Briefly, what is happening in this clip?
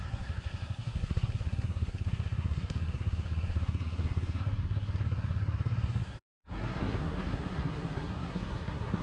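Motorcycle engine running steadily under way, with a low rumble of road and wind noise.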